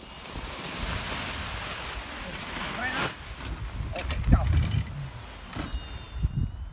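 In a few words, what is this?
paraglider wing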